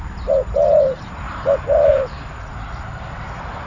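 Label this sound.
dove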